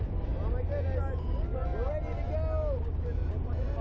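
A small aircraft's engine and propeller droning steadily inside the cabin in flight, a constant low rumble, with people's voices raised over it.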